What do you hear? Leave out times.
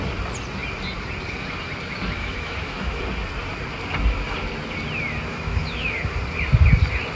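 Honey bees buzzing as they fly close past, their drones gliding up and down in pitch as each one passes.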